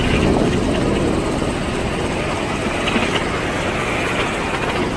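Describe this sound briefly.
Steady rumble of road and engine noise from a car driving along a town street.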